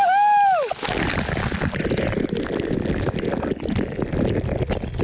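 A short, high, rising-and-falling squeal of a voice. From about half a second in, waterfall water pours and splashes straight onto the camera's microphone, a dense crackling rush with a heavy low rumble.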